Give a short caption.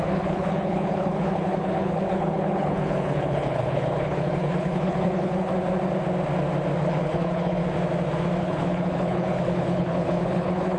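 DJI Phantom quadcopter's motors and propellers buzzing loudly in flight, heard close from a camera mounted on the drone. The buzz is steady and multi-toned, its pitch dipping and rising a few times as the throttle changes.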